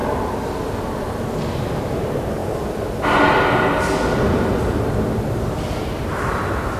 Rue de la Légion dHonneur, Saint-Denis, France - La Basilique Saint Denis
Ambience of St Denis. Restoration work on the south transept, visitors talking and milling around taking photos the edges of all softened by the live acoustic. Recorded using the internal microphones of a Tascam DR-40.